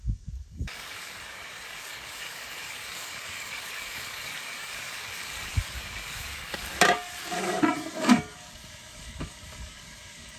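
Stuffed tomatoes and peppers sizzling in a wide metal pan over a wood fire; the steady sizzle starts suddenly about half a second in. Near the end a metal lid clatters onto the pan with a few ringing knocks, and the sizzle is quieter once the pan is covered.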